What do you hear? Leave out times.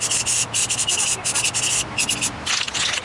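Aerosol spray-paint can in use: short hissing sprays with a dense, rapid rattle from the can's mixing ball as it is shaken.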